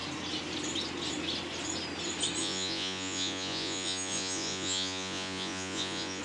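Many caged finches chirping together: a dense, overlapping chatter of short, high calls, over a steady low hum.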